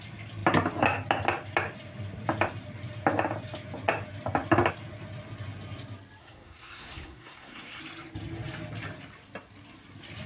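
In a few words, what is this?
sink washing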